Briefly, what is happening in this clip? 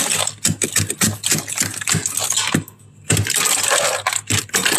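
Plastic scraper scraping thick frost off a freezer's inner wall.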